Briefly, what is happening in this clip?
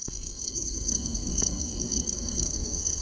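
A steady, high-pitched insect chorus.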